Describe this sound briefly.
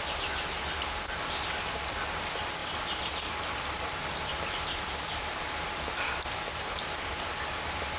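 Cedar waxwings calling.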